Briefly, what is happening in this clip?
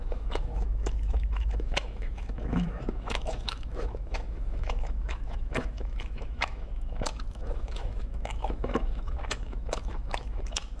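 A person biting and chewing food at close range.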